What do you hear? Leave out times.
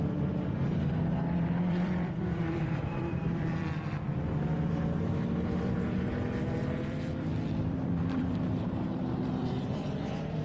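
Engines of several classic cars driving round a circuit together, their pitch gliding up and down as they accelerate and slow, over a steady low drone.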